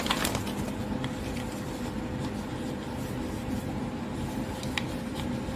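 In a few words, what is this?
plastic toy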